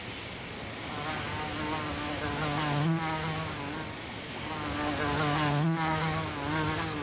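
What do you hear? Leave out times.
A flying insect buzzing close around, its drone wavering up and down in pitch and loudness as it passes.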